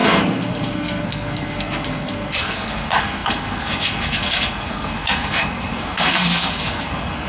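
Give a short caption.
Kitchen handling clatter: a run of sharp clicks and knocks around the toaster oven.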